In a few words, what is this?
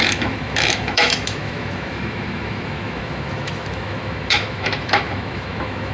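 ratchet wrench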